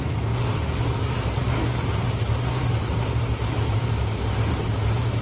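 Monster truck engine running steadily with a deep, even drone, and a brief burst of noise just after the start.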